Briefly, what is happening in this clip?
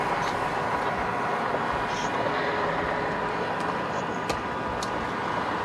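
Steady rush of freeway traffic, with cars driving past close by.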